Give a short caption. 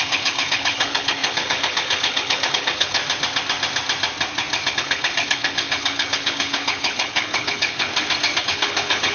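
Hydraulic excavators working a rock slope, their diesel engines running under load.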